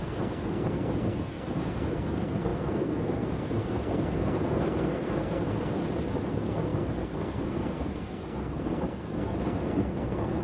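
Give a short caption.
Steady wind buffeting the microphone, with the wash of Baltic Sea surf underneath.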